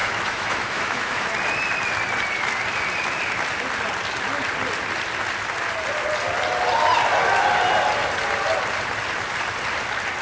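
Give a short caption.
Sustained applause from a concert-hall audience and the orchestra's players.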